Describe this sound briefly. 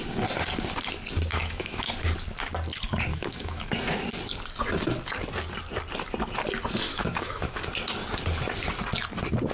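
Close-miked open-mouth chewing and lip smacking while eating baked chicken and couscous with vegetables: a continual run of irregular wet clicks, smacks and bites.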